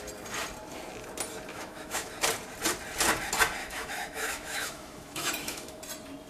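Large kitchen knife sawing through a crisp-baked pizza crust on a wooden cutting board: irregular crackling crunches as the blade cuts, the sound of a very crispy crust.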